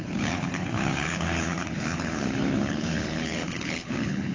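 Engines of several cubcross motorcycles racing on a dirt track, revving up and down as the pitch rises and falls, with a brief dip in loudness near the end.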